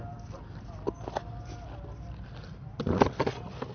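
Light clicks and a short rustling stretch from plastic food boxes and bags being handled on a small folding table, the rustle loudest about three seconds in.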